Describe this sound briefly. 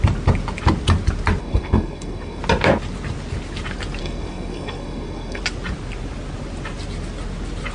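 Tip of a kitchen knife jabbed repeatedly through raw chicken thigh skin onto a wooden cutting board, scoring the skin.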